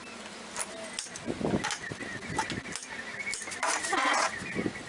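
Irregular sharp clicks and knocks from a pine-slat fly-screen door frame and its mesh being handled on a tile floor, with a longer rasping noise about four seconds in.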